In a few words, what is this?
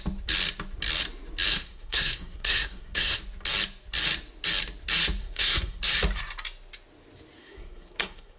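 ratcheting screwdriver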